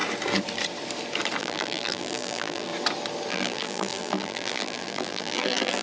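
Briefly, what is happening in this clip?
Scattered small clicks and knocks over a steady background hum.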